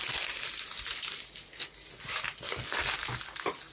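Green slime with embedded beads being squeezed, folded and stretched by hand, giving quiet, irregular crackling and popping clicks.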